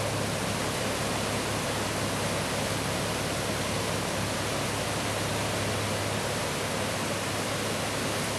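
Sabinal River floodwater rushing over a flooded low-water road crossing: a steady, unbroken wash of water noise.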